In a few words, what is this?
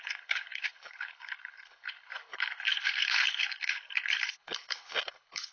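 toy ice cream maker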